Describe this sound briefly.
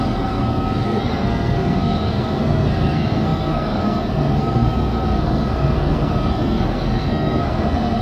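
Steady droning hum with a few constant whining tones running through it, unchanging in level.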